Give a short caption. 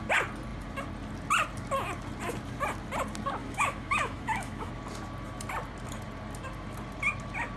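One-month-old Maltese puppy whimpering and yipping in quick bunches of short, high squeaks.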